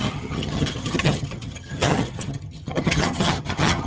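Sheet-metal body of an old kitchen stove clanking and scraping as it is handled and turned over on the ground, with a string of knocks and clatters that bunch up near the end.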